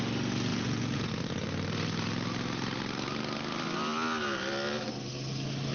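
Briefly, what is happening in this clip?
Several motorcycle engines running and idling in street traffic. One revs.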